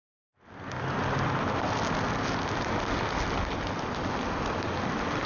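Silence for under a second, then a small SUV rolling slowly across an asphalt parking lot: a steady noise of engine and tyres with a low rumble and scattered light clicks.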